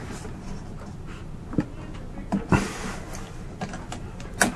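Light clicks and taps of plastic parts being handled while the print head is fitted onto a small plastic 3D printer, a few scattered knocks with a sharper click near the end.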